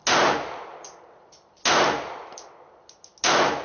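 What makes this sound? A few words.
pistol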